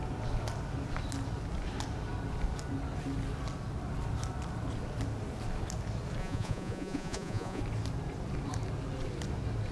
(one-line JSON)
{"title": "Via Giacomo Ciamician, Trieste, Italy - night walk", "date": "2013-09-07 00:41:00", "description": "street at night with steps", "latitude": "45.65", "longitude": "13.77", "altitude": "44", "timezone": "Europe/Rome"}